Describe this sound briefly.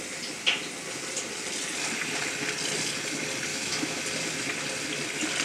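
Kitchen tap running, its water splashing over raw meat chunks on a steel platter as they are rinsed by hand, with light clinks of the platter.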